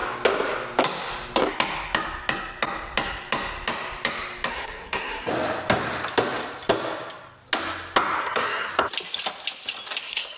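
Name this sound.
hammer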